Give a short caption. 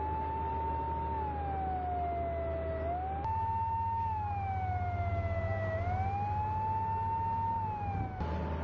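Emergency vehicle siren wailing.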